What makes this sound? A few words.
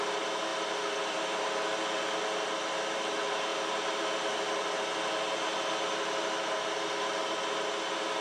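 lathe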